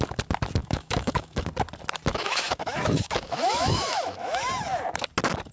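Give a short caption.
Handling noise from a phone held close against surfaces: rapid crackling, scraping and knocking on the microphone.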